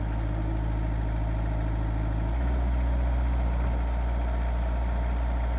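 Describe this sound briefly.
Bobcat B300 backhoe loader's diesel engine running steadily while the loader hydraulics are worked.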